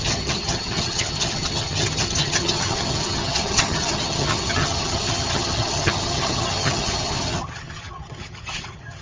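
Kitchen tap running into a stainless steel sink while things are rinsed under it, with light knocks and clatter. The water shuts off near the end.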